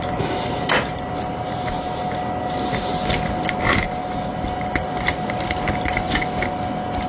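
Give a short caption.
Scattered small clicks, taps and knocks of hands handling tools, parts and the camera setup.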